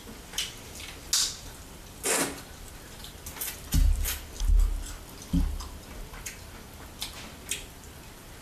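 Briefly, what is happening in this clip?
Close-miked eating sounds: wet mouth smacks and clicks while chewing chicken fry masala eaten by hand.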